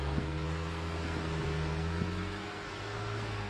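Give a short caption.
Off-road 4x4's engine running at low speed as the vehicle crawls over trail rocks, its pitch wavering slightly, with a rushing noise over it.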